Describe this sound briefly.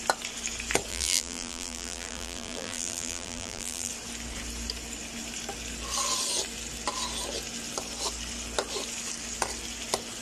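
Sliced bitter melon stir-frying in a pan with its chopped spices: a steady sizzle, with a metal spoon scraping and clinking against the pan as it is stirred.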